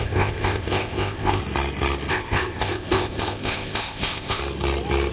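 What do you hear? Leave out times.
Eicher 557 tractor's diesel engine running at a steady speed.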